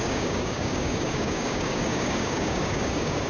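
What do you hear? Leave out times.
Rough ocean surf breaking and washing against a rocky shoreline, a steady rush of noise.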